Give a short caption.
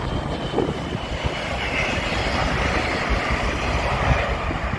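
DB Class 146 electric locomotive hauling double-deck regional coaches past at speed: a steady rush of wheels rolling on the rails, with wind buffeting the microphone underneath.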